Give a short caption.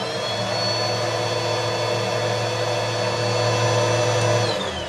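Cordless stick vacuum cleaner switched on with a sudden start, its motor whine rising quickly to a steady high pitch.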